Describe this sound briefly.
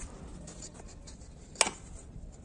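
A small knife slicing the peel off a ripe papaya in soft scrapes, with now and then a sharp click against a steel plate, about seven in all.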